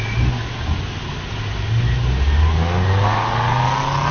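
A car engine running, then accelerating, its pitch rising over the last second and a half.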